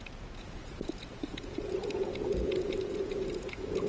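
Muffled underwater sound picked up by a camera held below the surface: a low rushing noise that fades, then swells again for the last couple of seconds, with a sharp knock about a second in and faint scattered clicks throughout.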